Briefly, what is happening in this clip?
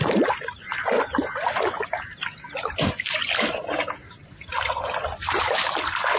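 Irregular splashing and sloshing of shallow, muddy water as fish are caught with a hand net, in short uneven splashes. A steady high insect drone runs underneath.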